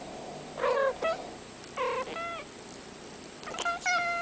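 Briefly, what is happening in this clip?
Two domestic cats trading short meow-like calls back and forth, each call bending up and down in pitch.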